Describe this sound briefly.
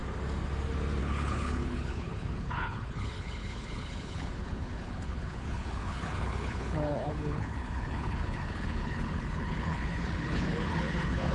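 Steady street traffic noise.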